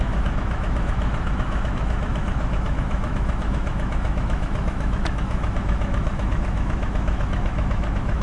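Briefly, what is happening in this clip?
A diesel rail vehicle's engine running steadily at idle, an even, unchanging drone.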